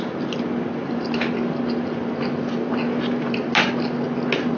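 A person chewing a mouthful of food, with small clicks of utensils and one sharp clack about three-quarters of the way through, over a steady low hum.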